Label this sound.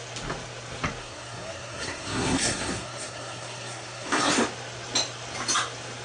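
dishes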